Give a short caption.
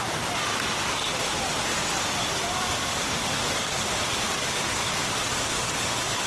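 Steady outdoor hiss.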